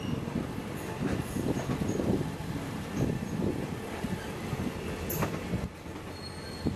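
Moving passenger train heard from an open carriage window: a steady rumble and uneven clatter of steel wheels on the rails, with a short faint squeal near the end.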